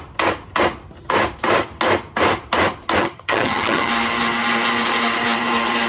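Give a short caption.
Countertop blender chopping boiled carrot and beet chunks in their hot cooking water.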